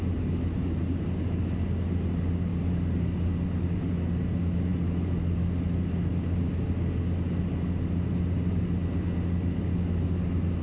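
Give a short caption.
Aircraft engine and propeller running steadily in cruise: a constant low hum with a few steady higher tones over it.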